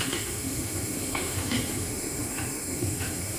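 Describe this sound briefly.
Wooden spatula stirring chicken, carrot and pineapple chunks in a creamy sauce in a nonstick frying pan. Irregular knocks and scrapes against the pan sound over a steady hiss.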